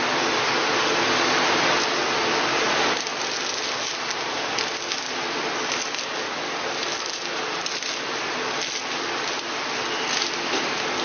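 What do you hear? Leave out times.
Crisp crust of a mini Vietnamese baguette (bánh mì) crackling as hands squeeze and tear it open: many small, irregular crackles over a steady hiss.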